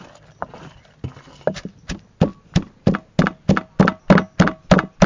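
Wooden pestle pounding chopped shallots, garlic and red chillies in a mortar: dull knocks, a few at first, then a steady beat of about three strikes a second from about two seconds in, growing louder.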